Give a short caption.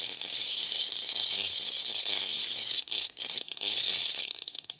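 MIG/MAG welding arc burning continuously with a crackling hiss.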